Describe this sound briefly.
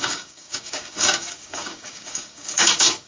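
Screwdriver backing screws out of a computer tower's sheet-metal drive cage.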